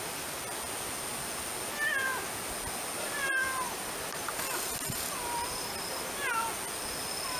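Dilute calico mother cat giving about five short meows, each falling in pitch, calling for her kittens. Two sharp clicks a little under a second apart come about halfway through.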